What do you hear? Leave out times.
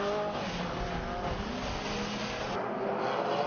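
Banger race cars' engines running hard around the track, the engine notes slowly rising and falling as the cars pass.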